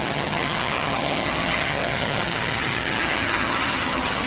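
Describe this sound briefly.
Jet engine noise from a twin-engine widebody airliner on final approach passing low overhead.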